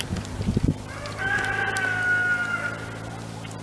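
A rooster crowing: one long, held call about a second in that sinks slightly in pitch toward its end. Before it come a few dull thuds of hooves on soft arena dirt.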